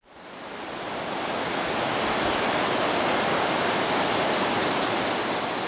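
Waterfall pouring off a rock bluff: a steady rushing hiss of falling water that fades in over the first second or two.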